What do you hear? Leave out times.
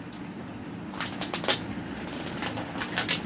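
A kitten batting a small toy ball about on a concrete floor.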